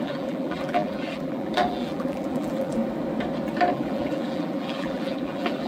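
A metal ladle stirring hot, thick masa liquid (tejuino) in a large aluminium stockpot over high heat, with a steady hiss underneath. The ladle clinks against the pot three times, about one, two and four seconds in.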